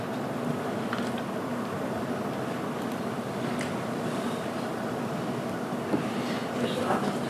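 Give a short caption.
Steady room noise and faint hum through an open courtroom microphone, with a few faint clicks.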